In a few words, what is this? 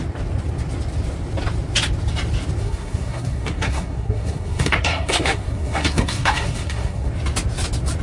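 trowel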